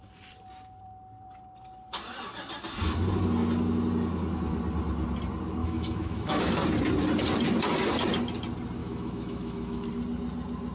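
Pickup truck engine cranked over and catching about two and a half seconds in, settling into a steady idle, then revved hard for about two seconds as the truck pulls away before settling back to a steady run.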